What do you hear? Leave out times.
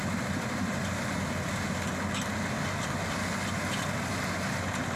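Bizon Z056 combine harvester running while harvesting grain: its SW 400 six-cylinder diesel engine and threshing machinery make a steady drone.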